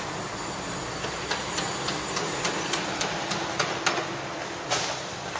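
City street traffic noise, a steady rush of passing vehicles. About a second in, a run of sharp ticks starts, roughly three a second, with the loudest one about four and a half seconds in.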